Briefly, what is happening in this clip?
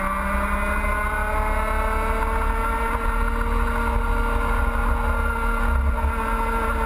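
Racing kart's two-stroke engine at full throttle through a lap, its note climbing steadily as the kart accelerates along a straight.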